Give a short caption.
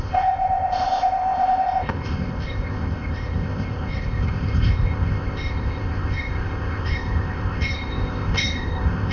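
Diesel locomotives of a Norfolk Southern freight train, led by a GE AC44C6M with an EMD SD70ACE behind, rumbling closer at slow speed, the deep engine sound growing steadily louder as they pass.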